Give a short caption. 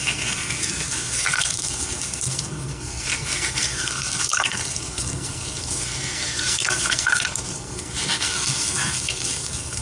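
Hands squishing and kneading slime loaded with chunky hexagonal glitter: an irregular run of wet clicks, pops and squelches.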